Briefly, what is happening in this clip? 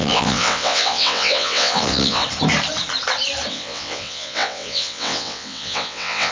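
Hands stirring wet plaster in a basin.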